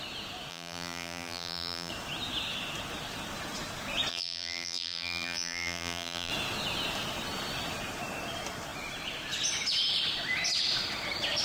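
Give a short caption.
Birdsong ambience: a faint steady outdoor hiss with scattered high bird chirps and calls.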